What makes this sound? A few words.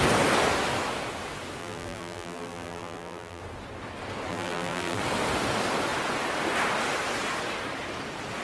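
ocean waves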